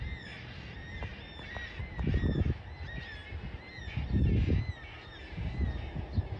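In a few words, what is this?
bird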